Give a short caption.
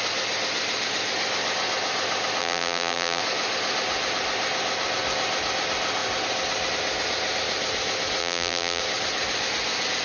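Freshly rebuilt Mopar 383 big-block V8 idling steadily on an engine test stand, its exhaust running through Flowmaster 40 Series mufflers.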